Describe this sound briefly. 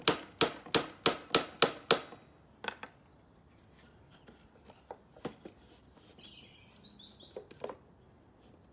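Small hammer nailing together a softwood bird box. It gives scattered single taps.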